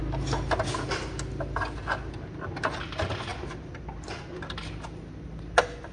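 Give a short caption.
Screwdriver ticking and clicking against screws and the plastic cover of a Brother HL-L2321D laser printer's laser scanner unit as the screws are backed out, with light knocks from handling the plastic.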